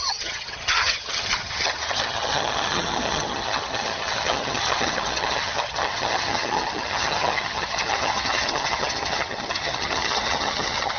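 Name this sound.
dog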